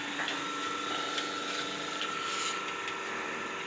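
Portable bucket milking machine's vacuum pump running steadily, with a light regular click about once a second.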